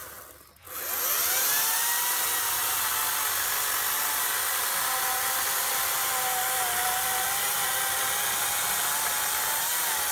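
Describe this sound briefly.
Ryobi RCS36X3550HI 36V brushless cordless chainsaw with a 14-inch bar cutting through a log about 19 cm thick: a steady electric motor whine with the chain chewing wood.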